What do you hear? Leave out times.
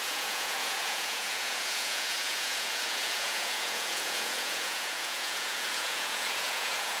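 Light rail trains running through a rainy street scene: a steady hiss of rain and tyres on wet road.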